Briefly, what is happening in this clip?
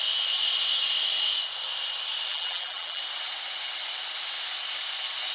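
Sawmill band saw ripping a log lengthwise.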